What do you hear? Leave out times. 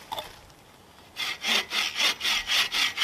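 Hand bow saw cutting through a log.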